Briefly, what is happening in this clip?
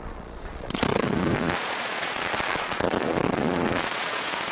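500-gram double-deck firework fan cake (Nordlicht 'Krawall') firing: rapid shots one after another under dense crackling from its crackling-star bursts.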